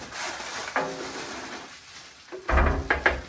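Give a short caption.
Plastic wrapping rustling and crinkling, with foam packing blocks being handled, as a waffle iron is unpacked. The sound is irregular, with several sharper knocks along the way.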